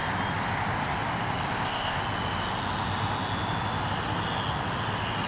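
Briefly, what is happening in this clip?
A steady rushing noise, with the faint whine of a radio-controlled model Cessna's motor and propeller above it. The whine drifts up and down in pitch as the plane circles overhead.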